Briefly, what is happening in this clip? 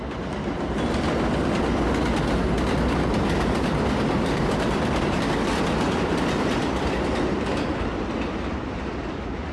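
Subway train running through an elevated station.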